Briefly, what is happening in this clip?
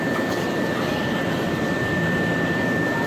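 Nankai 50000 series rapi:t electric train creeping slowly along the platform. Its steady running hum and rushing noise carry a constant high whine.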